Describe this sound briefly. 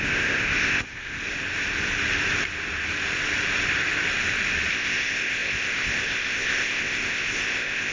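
Suzuki KingQuad ATV being ridden at speed along a gravel trail: a steady rush of wind and road noise with the engine's hum running underneath.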